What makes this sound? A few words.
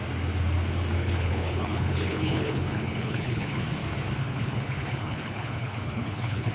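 mechanical rumble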